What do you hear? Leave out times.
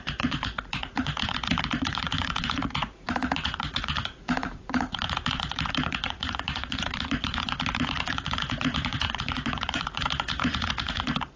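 Continuous typing on a FEKER68 mechanical keyboard with lubed Holy Panda-clone switches (Huano Iceblue stems and springs in Gateron housings) and Olivia-clone keycaps, a dense run of key strokes broken by a few brief pauses.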